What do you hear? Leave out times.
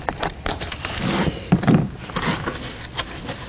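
Carpet-faced foam truck bed liner being pushed, pulled and pressed by hand, with irregular rustling, scraping and scattered small clicks.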